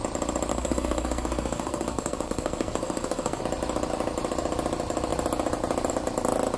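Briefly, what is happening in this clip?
RETROL MUSA 2.2cc single-cylinder gasoline model engine running steadily.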